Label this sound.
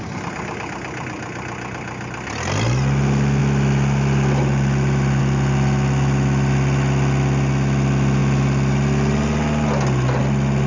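tractor engine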